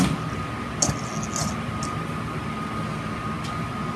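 Sphero BB-8 toy robot waking on its charging cradle, its ball starting to turn: a steady hum with a thin high whine, broken by a few light clicks.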